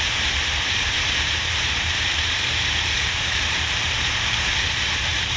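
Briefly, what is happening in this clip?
NASCAR stock car's V8 at racing speed, heard as a steady, heavy rumble and rush of wind over the roof-mounted camera's microphone that mostly buries the engine.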